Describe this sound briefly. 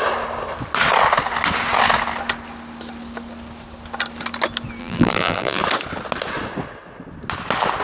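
Shotgun fire from several guns at a driven shoot: dozens of sharp shots in quick, irregular succession, some close and loud, others fainter and farther off, each trailing a short echo.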